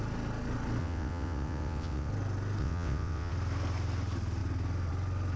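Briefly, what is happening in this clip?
Small off-road vehicle engine running under way, its note easing off and picking up again with the throttle a few times.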